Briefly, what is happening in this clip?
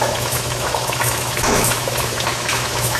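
Wet, saucy fresh kimchi (geotjeori) being lifted with chopsticks from a stainless steel container into a ceramic bowl: a steady moist crackling and squelching over a constant low hum.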